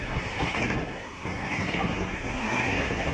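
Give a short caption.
Locomotive horn blowing a long, shrill blast as the Poorva Express approaches at speed.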